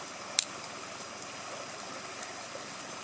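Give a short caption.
Steady rush of a flowing river over rocks, with a few scattered small clicks.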